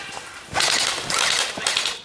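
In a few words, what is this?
footsteps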